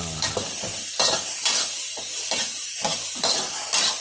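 Ranti berries and spice paste sizzling steadily in oil in a wok, with a metal spatula stirring and scraping against the pan in irregular strokes.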